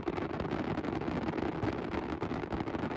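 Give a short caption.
Fireworks finale barrage: many shells and cakes going off at once, making a steady, unbroken din of overlapping bangs and crackle with no gaps between reports.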